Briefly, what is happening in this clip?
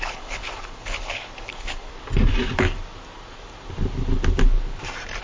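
Hands working at a cardboard-covered bench, applying two-part epoxy with a plastic wire tie and handling plastic fog-light parts: scattered light clicks and scrapes with a few dull knocks.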